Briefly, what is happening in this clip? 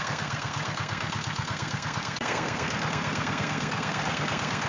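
Engine of a large water pump running steadily, draining a lake.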